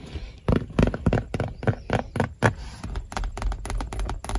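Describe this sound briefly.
Long fingernails scratching and tapping on a car's leather seat upholstery in quick, dense runs of strokes, louder in a couple of bursts.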